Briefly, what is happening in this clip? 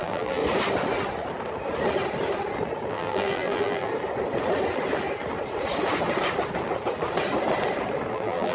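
BNSF freight cars rolling directly over the microphone: a loud, continuous rumble of wheels and undercarriage on the rails, broken by sharp clacks as wheels pass.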